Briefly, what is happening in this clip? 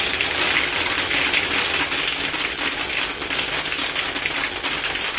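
Homemade soda-bottle airsoft machine gun, running off a compressed-air blow gun, firing continuously: a rush of air and a rapid, dense rattle of BB pellets hitting a plastic-wrapped target.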